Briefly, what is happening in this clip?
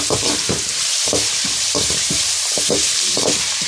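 Chopped onions, green chillies and curry leaves sizzling in hot oil in a metal pot, with a perforated steel spoon scraping and clacking against the pan as they are stirred.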